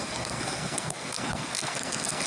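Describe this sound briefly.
Dry pine branches snapping and clattering as they are broken and stacked for a campfire: an irregular run of sharp cracks and knocks, a few of them loud.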